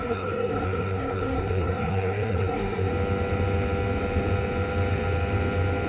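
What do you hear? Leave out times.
Honda CBR1000RR inline-four engine running hard at high revs at around 250 km/h.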